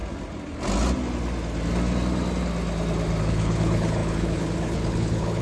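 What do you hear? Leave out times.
1976 John Deere 4430 tractor's six-cylinder turbocharged diesel starting.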